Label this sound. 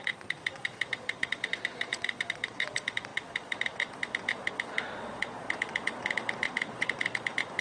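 phone keyboard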